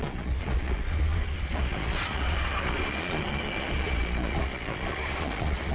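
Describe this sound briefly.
Electric multiple-unit trains passing at close range over a level crossing.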